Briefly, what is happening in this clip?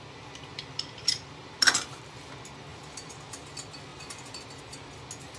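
Metal kitchen utensils clinking against a glass bowl of sauce: a few separate sharp clinks.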